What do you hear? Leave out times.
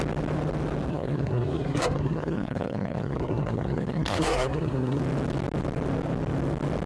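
Cabin sound of a rally-prepared Subaru Impreza's swapped-in WRX turbocharged flat-four running hard on a rough gravel stage, its drone rising and falling in pitch with throttle and gear changes. Sharp, loud clattering knocks break in several times as stones and bumps strike the car.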